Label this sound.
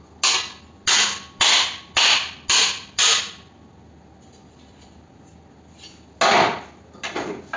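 hammer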